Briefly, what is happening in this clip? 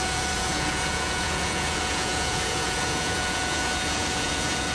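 Rover 1S60 gas turbine running steadily under load, a continuous whine over a jet-like rush, as it powers a homemade garden tractor pulling a rototiller through soil.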